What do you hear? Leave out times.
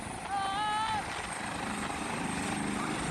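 Airbus H145 air-ambulance helicopter landing, its rotor beat and twin turbine engines loud.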